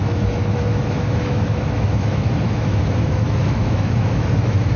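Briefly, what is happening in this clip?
Volkswagen Kombi van driving at a steady speed, heard from inside the cabin: a steady low engine drone with road noise.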